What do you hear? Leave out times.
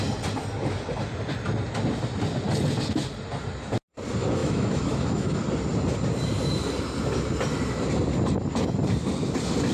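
Express passenger train running at speed: a steady rumble of wheels on rails with rattling clatter over joints and points, and a faint high wheel squeal.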